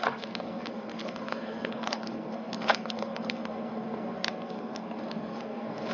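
Clear plastic bag and cardboard packaging rustling and crinkling as items are lifted out of a box, with scattered sharp clicks, a few louder ones standing out. A faint steady hum runs underneath.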